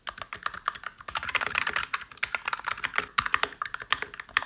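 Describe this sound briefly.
Fast, continuous typing on a 65% mechanical keyboard with Light Wave V2 (Candy Jade Green) linear switches lubed with 106 oil, MT3 ABS keycaps and an aluminium plate.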